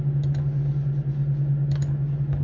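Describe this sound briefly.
Light clicks and handling noises at a computer.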